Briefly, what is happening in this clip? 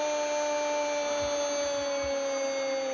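A Portuguese-language TV football commentator's long held goal cry, "gooool", one sustained shouted note slowly sinking in pitch, over a cheering stadium crowd.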